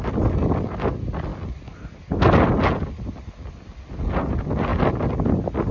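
Wind buffeting the microphone in uneven gusts, a loud rumbling rush that swells and dips every second or so.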